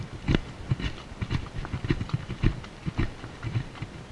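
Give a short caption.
A horse's hooves striking a rocky dirt trail at a walk.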